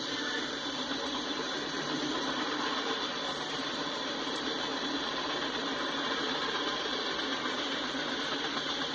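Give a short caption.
Freight locomotive air horn sounding three blasts.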